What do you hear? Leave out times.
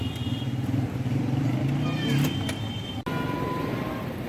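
Street traffic: a steady motor rumble with a few short horn toots.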